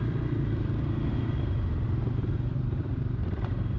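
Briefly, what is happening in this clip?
Quad bike (ATV) engine running while riding, its pitch rising and falling with the throttle.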